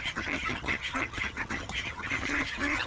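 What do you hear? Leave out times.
A flock of ducks quacking, many short calls overlapping without a break.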